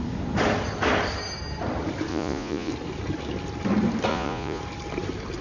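Liquid squirting from a semi-automatic filling machine's nozzle into a small glass vial, coming in a few short splashing bursts.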